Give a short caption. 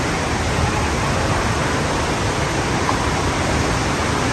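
Steady rush of running water.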